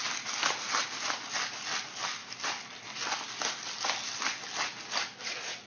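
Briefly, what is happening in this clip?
Hand-twisted pepper grinder cracking peppercorns.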